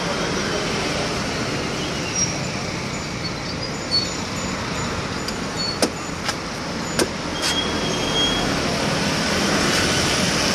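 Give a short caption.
Steady street traffic noise, with sharp knocks of a machete chopping into green coconut husks.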